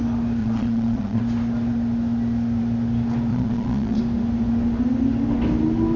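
Inside a Jōmō Electric Railway 700 series (ex-Keio 3000) resistance-controlled electric train pulling away from a station: a steady hum throughout, with the traction motor whine rising in pitch from about five seconds in as the train gathers speed.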